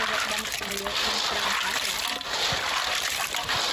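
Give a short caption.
Loud splashing and sloshing water with many sharp clicks and clatters mixed in, and faint voices under it.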